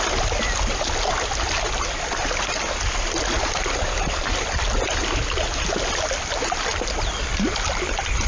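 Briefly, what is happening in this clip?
Wind on the microphone as a steady low rumble, with small waves lapping and splashing against the rocky lake shore in irregular little splashes and clicks.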